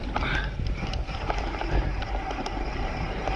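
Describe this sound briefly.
Mountain bike riding down a dirt singletrack: tyres rolling over the dirt, steady wind on the microphone, and frequent rattles and knocks from the bike over bumps.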